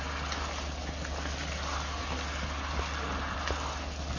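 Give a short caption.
A pot of curry chicken simmering while a plastic spatula stirs the thickening gravy, with faint bubbling and small scrapes over a steady low hum.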